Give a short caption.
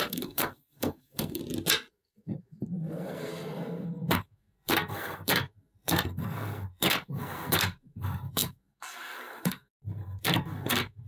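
Small neodymium magnetic balls clicking together in quick, irregular sharp snaps as strips of them are folded and joined into rings, with a couple of longer, softer rattling stretches between.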